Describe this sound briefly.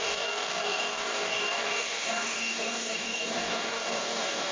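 Gyroscopic inertial thruster running.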